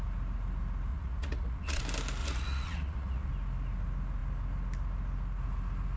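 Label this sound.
impact wrench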